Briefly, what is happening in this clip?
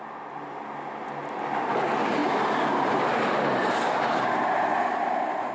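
A passenger train passing through the station at speed without stopping.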